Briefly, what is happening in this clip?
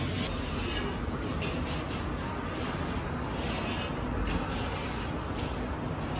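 Café room ambience: a steady low hum with light clinks of cups and dishes scattered through it.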